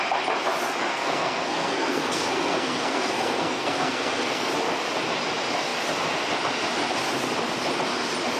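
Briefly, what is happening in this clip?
Electric commuter train running into a station and slowing to a stop.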